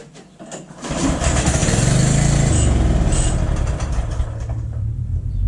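The rototiller's small single-cylinder engine, pull-started after a shot of ether, catches about half a second in and runs for a few seconds, dropping off in level near the end. Running only on the ether points to a fuel-delivery fault rather than ignition, which the owner puts down to the carburetor.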